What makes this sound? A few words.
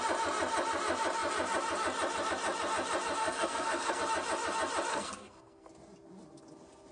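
engine starter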